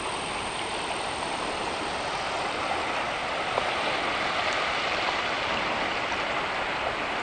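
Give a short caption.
Soft, steady outdoor ambience: an even hiss with no distinct events.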